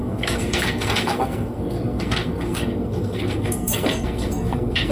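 A dog eating dry food from a plastic slow-feeder bowl: irregular clicks and crunches of kibble against the plastic.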